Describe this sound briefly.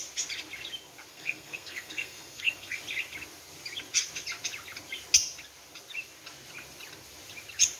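Budgerigar chattering in a quick stream of high chirps and warbles, with a few sharper, louder calls scattered through.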